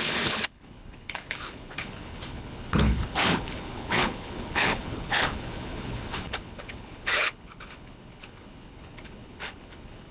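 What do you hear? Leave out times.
Handheld cordless drill boring screw holes through an MDF plate.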